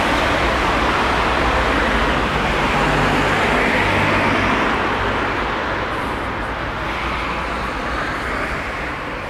Rijeka, Croatia, Night Of Museums - Night of Museums - Sound Walk 1
Night of Museums 2017 Rijeka
27 January 2017